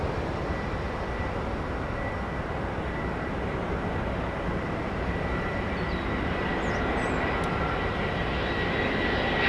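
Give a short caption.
Airbus A319-112 airliner on final approach.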